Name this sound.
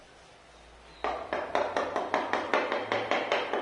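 hammer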